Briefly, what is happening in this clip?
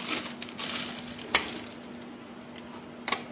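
Clear plastic cake wrapping crinkling and rustling as sliced fruit cake is unwrapped and handled.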